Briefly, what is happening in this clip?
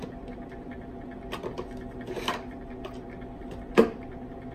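Glass flasks of nutrient agar heating on hot plates: scattered small clicks and pops over a steady hum.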